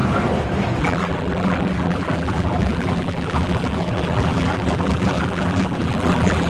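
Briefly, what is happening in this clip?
Freight train's covered hopper cars rolling past at steady speed: a continuous rumble of steel wheels on rail, with clicking and clatter as the wheels cross rail joints.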